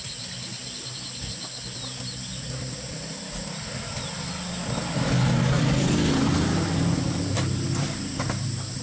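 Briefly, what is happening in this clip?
Farmyard chickens calling a few times over a steady high drone of insects, with scattered clicks and knocks of handling.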